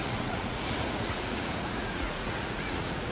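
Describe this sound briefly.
Bono tidal bore: a muddy river wave breaking along the bank, heard as a steady rush of surf, with wind on the microphone.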